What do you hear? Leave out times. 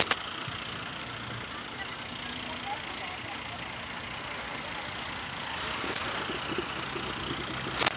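Fire truck engine idling steadily, with faint voices in the background.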